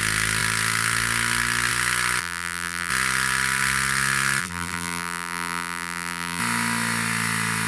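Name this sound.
scooter engine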